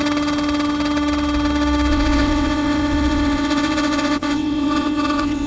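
Electric sonic toothbrush buzzing steadily at a high hum while its head is pressed against a phone's back glass, with a brief break in the buzz about four seconds in.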